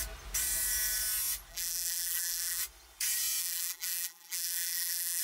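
An electric jigsaw cuts a curve in a thin plastic sheet. It runs steadily and cuts off and restarts abruptly about five times.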